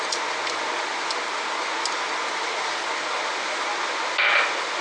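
A few light ticks from spices being tipped out of a small glass jar into a ceramic bowl, over a steady low hiss. About four seconds in comes a single sharp knock that rings briefly.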